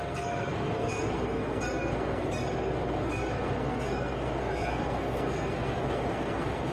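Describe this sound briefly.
Diesel locomotives passing slowly with their engines running.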